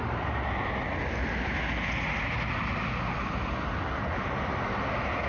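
Cars passing on a road: a steady rush of tyre noise that swells and eases, with wind rumbling on the microphone underneath.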